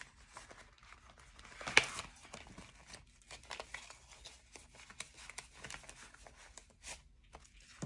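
Paper banknotes and a cash envelope being handled and rustled, with many small crinkles and one sharper click about two seconds in.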